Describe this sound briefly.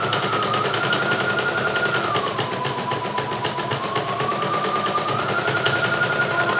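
CNY E900 portable embroidery machine stitching a design: a fast, steady needle clatter with a motor whine that steps between a lower and a higher pitch several times.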